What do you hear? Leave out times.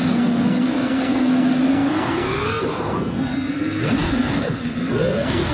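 The four T-Motor F40 Pro4 1950kv brushless motors of a 5-inch FPV freestyle quadcopter, spinning Gemfan 51466 propellers, heard through the onboard camera's microphone. Their buzzing whine keeps rising and falling in pitch as the throttle changes through the manoeuvres.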